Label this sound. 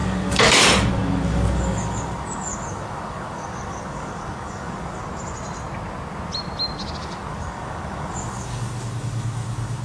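metal clank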